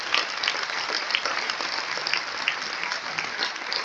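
Audience applauding after a number, a dense patter of hand claps that slowly dies down.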